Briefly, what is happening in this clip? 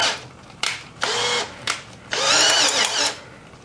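A power drill boring into the underside of a Husqvarna TR650 motorcycle swingarm.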